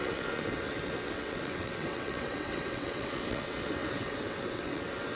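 Wahl hair clipper running with a steady hum as it cuts hair close at the side of the head, its blade lever set at zero.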